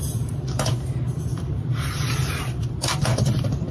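Rotary cutter and acrylic ruler at work on a quilting cutting mat. There is a short rasping cut through fabric about two seconds in, then a few sharp plastic clicks a second later as the tools are handled, over a low steady hum.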